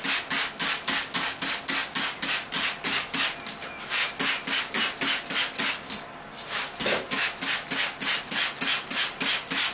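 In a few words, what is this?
spray bottle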